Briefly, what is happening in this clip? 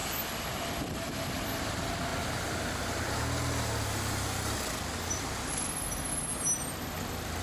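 Police siren on a slow wail: each cycle rises quickly to a high pitch.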